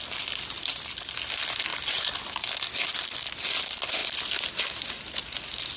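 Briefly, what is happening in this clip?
Crunchy slime being squeezed, folded and stretched between the fingers, giving a dense crinkly crackling in irregular louder bursts.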